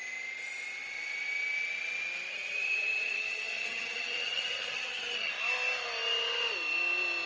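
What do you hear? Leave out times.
Electric FlyWing FW450 V3 RC helicopter spooling up.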